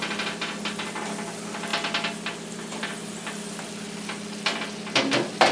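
Smoked sausages and kielbasa sizzling and popping on a baking rack in a hot oven, a steady crackle of small pops. Near the end come a few louder knocks as the sheet pan is drawn out of the oven.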